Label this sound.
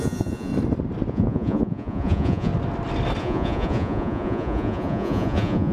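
tram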